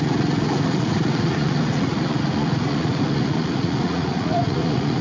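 A steady low motor drone, with a couple of faint chirps about four and a half seconds in.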